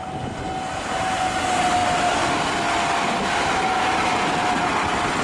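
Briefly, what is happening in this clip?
Newag Impuls EN63A electric multiple unit passing at speed.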